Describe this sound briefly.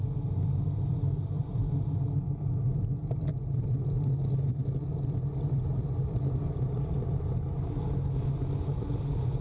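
Steady, loud rush of wind on the microphone, with tyre noise from a road bike descending at speed, picked up by a camera on the handlebars.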